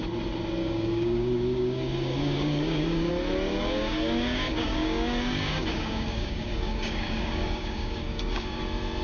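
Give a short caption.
Track-prepped Lamborghini Huracán's V10 engine heard from inside the cabin at track speed.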